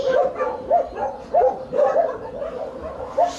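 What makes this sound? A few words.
dog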